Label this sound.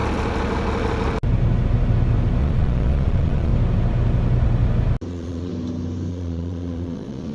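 engine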